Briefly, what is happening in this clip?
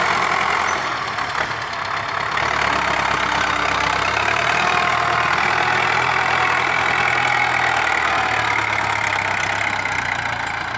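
Farm tractor engine running while the tractor pushes and levels loose soil with its front dozer blade. The engine note rises and falls several times as the load and throttle change.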